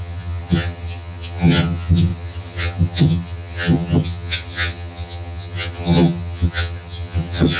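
Metal knitting needles clicking and tapping together at an irregular pace as stitches are worked, with faint soft thumps and rustle from handling the yarn and work.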